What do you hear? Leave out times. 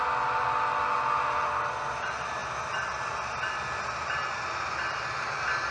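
Sound-equipped HO scale model diesel locomotive blowing its horn chord through its small onboard speaker.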